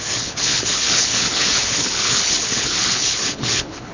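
Hands rubbing and smoothing a glued cardstock panel down onto a card base: a steady papery rubbing that dies away about three and a half seconds in.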